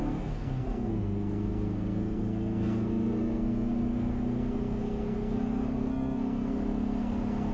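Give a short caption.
1973 VW SP2's air-cooled flat-four with dual 40 carburettors and stainless exhaust, heard from inside the cabin while driving.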